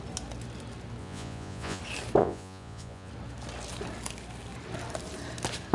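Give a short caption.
A kitchen knife cutting through a raw skate on a plastic cutting board, with a few sharp knocks of the blade and fish against the board.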